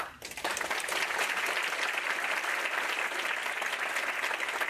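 Audience applauding: a dense, steady clapping that starts about half a second in.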